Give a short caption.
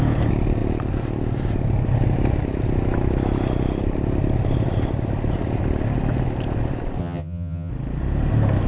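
Motorcycle engine running on a rough, rocky off-road track, with some clatter and scraping.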